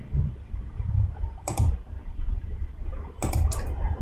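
Computer mouse clicking over near silence: a pair of clicks just under two seconds in and a quick run of clicks near the end.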